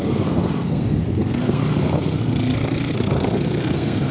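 Kart cross (off-road buggy) engine running steadily, with no revving.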